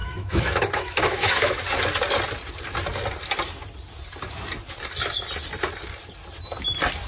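Multi-purpose compost being scooped and poured into a plastic cell tray, rustling and pattering, with two sharp knocks near the end. A few short bird chirps sound now and then.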